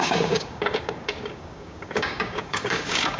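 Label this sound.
socket ratchet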